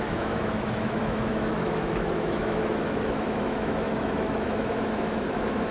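Retrotec blower door fan running steadily, holding the house depressurized at 50 pascals: a constant rush of air with a steady hum.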